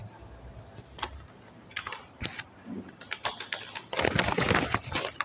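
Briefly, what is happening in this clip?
Handling and movement noise: scattered clicks, knocks and rustles.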